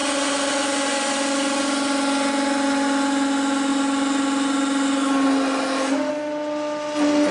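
150-ton hydraulic press running under load as its ram slowly crushes a steel cylinder, building to about 80 tonnes: a steady hum with a hiss over it. About five and a half seconds in, the hum steps up slightly in pitch and the hiss drops away.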